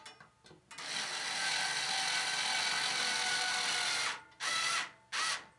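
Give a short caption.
Cordless drill driving screws into a wooden antenna boom.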